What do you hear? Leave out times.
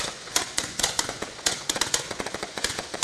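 Fireworks going off from ground racks at close range.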